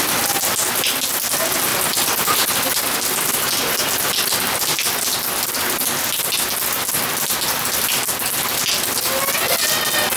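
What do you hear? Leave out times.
Steady rain falling on a pool and a wet tiled patio, with many sharp close ticks of drops through the steady hiss.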